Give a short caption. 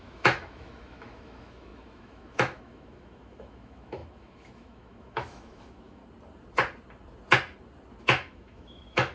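Kitchen knife chopping carrots into chunks on a wooden cutting board.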